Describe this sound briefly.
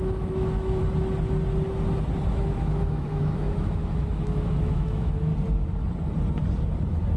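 Airbus A320's jet engines running, heard from inside the cabin as a steady low rumble.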